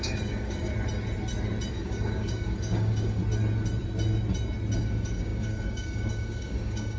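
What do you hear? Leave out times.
Heritage electric tram rolling across a road level crossing, heard from inside a stopped car as a steady low rumble. Over it, the crossing's warning bells ring in a fast, regular beat.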